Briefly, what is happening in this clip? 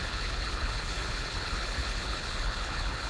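Steady, even rush of water from a FlowRider standing-wave machine, its thin sheet of water pumped fast up the sloped riding surface.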